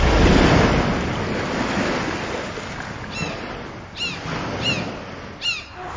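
Sea surf washing steadily, fading gradually, with four short high chirps in the second half, about one every three-quarters of a second.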